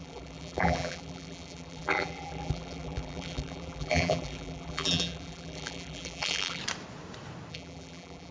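A handful of light clinks and knocks of glassware being handled, spaced a second or so apart, some leaving a short ring.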